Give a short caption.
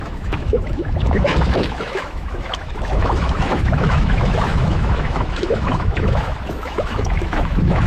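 Canoe paddle strokes on a lake: the blade dipping and pulling through the water, with small splashes and drips from the paddle.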